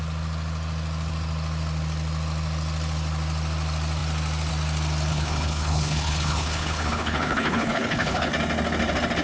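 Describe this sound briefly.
Diesel engines of heavy equipment running, the sound changing abruptly with each cut.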